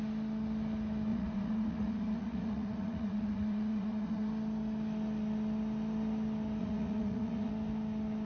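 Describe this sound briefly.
Foresteel PROvac leaf vacuum's 18 hp engine and fan speeding up at about 70% throttle.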